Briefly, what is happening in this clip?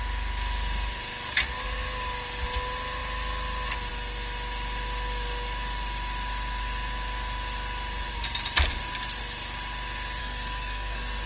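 Homemade hydraulic log splitter with a Honda GX690 V-twin engine running steadily, with a steady whine over its low rumble. Several sharp cracks and thumps of logs splitting and pieces falling come through.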